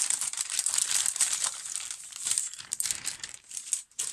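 Clear plastic kit bag crinkling and rustling as the plastic sprues are taken out of it and the bag is pushed aside: a dense crackle, loudest at the start and dying down toward the end.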